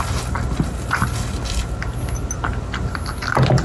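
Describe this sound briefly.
Cat eating from a ceramic bowl.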